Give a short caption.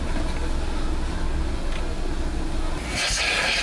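Car-wash vacuum running with a steady low drone.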